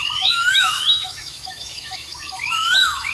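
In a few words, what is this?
bird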